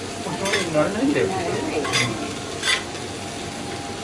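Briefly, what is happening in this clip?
Beef fillet blocks sizzling on a hot steel teppanyaki griddle while two metal spatulas scrape and clink against the plate as the meat is turned.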